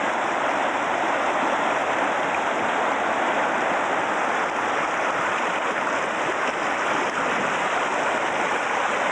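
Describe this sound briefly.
Shallow river rapids rushing over a stony bed: a loud, steady rush of water.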